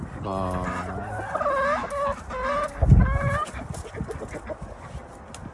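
Domestic chickens clucking and calling, a short steady call followed by several wavering calls. A loud low thump comes about three seconds in.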